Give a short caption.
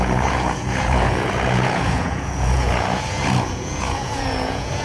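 Align T-Rex 600 electric RC helicopter in aerobatic flight: a steady high motor whine, with the rotor blades whooshing in pulses that rise and fall as it manoeuvres.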